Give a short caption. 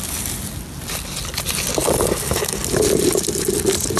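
Clear plastic bottle crinkling as it is handled and tipped, with chanterelle mushrooms sliding and tumbling out onto the forest floor in a soft patter.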